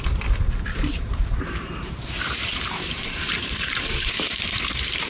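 Garden hose spray nozzle spraying water onto a slab of raw alligator gar meat, a steady hiss that starts about one and a half seconds in. Before it, a few knocks and scuffs.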